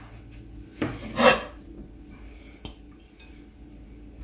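Light kitchen handling noises: a click and a short scrape about a second in, then a few faint knocks.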